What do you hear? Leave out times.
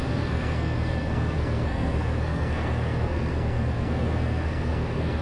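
Hino 500 truck's diesel engine running steadily, heard from inside the cab over road and wind noise.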